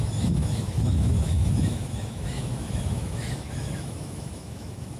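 Birds chirping repeatedly in the surrounding trees over a steady high-pitched whine, with some low rumbling in the first two seconds.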